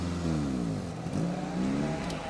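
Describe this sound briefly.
Engines of modified off-road trial jeeps revving up and down repeatedly under load on a steep dirt climb.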